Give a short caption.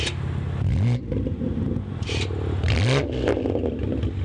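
BMW M4's twin-turbo straight-six through an active-valve sport exhaust with the valves open, accelerating hard through the gears: the revs climb and drop back with each shift.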